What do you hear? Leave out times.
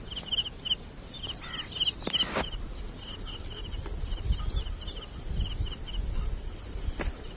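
Open-field ambience.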